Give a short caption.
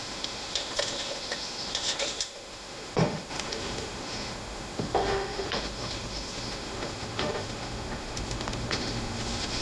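Metal parts of a mower's chain-drive gearbox being handled, with scattered clinks and knocks.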